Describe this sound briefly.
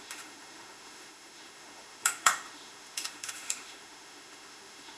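A spoon clinking against a bowl as chilli sauce is spooned out: scattered light clinks.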